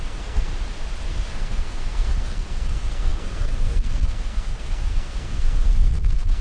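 Wind buffeting the microphone: a loud, steady low rumble that rises and falls.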